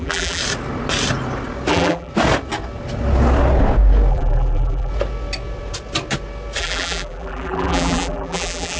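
Stick (arc) welder laying a series of short tack welds on steel tubing: about eight brief crackling arcs, each well under a second, with pauses between them.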